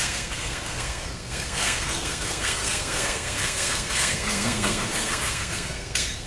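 Chalk rubbing on a blackboard in repeated scratchy strokes as an area is shaded in with colour, coming in several spells.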